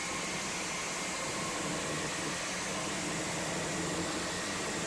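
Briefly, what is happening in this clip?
HYCHIKA 8-inch brushless battery mini chainsaw cutting through a seasoned dry almond log, a very hard wood.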